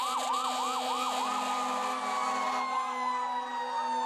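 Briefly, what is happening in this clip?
Several fire truck and ambulance sirens sound at once, one wailing in long slow falls and rises while others yelp rapidly over it.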